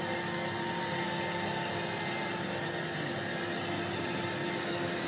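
iRobot Roomba i7+ robot vacuum cleaning a rug: a steady whir of its vacuum motor and brushes, with a steady hum tone underneath.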